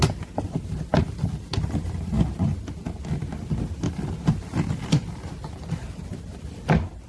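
Hard plastic clicking and ticking as the interior door handle and its surround are prised out of a 1998 Ford Laser's door trim panel, with one louder snap near the end as it comes free.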